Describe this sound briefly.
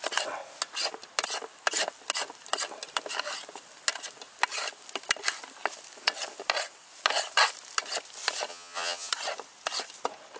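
A metal spoon stirring and scraping scrambled eggs around the bottom of an aluminium army mess tin: quick, irregular scrapes and clicks of metal on metal.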